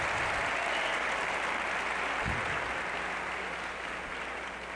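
Audience applauding, gradually dying away.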